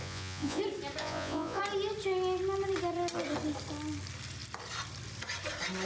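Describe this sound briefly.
Chopped vegetables sizzling in hot oil in a non-stick wok, stirred and scraped with a nylon slotted spatula, with many small clicks of the spatula against the pan. A wavering hum comes and goes over the frying.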